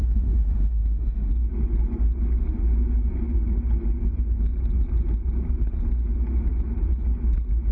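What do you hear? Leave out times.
Steady wind rumble buffeting the microphone of a bike-mounted camera on a moving road bike, with tyre and road noise underneath.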